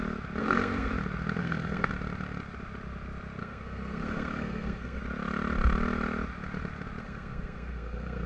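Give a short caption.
Yamaha YZ450F single-cylinder four-stroke dirt bike engine running under load, its pitch rising and falling with the throttle.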